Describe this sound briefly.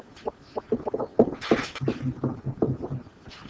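A pen stylus tapping and scraping on a writing screen while handwriting, heard as a quick, irregular run of short clicks.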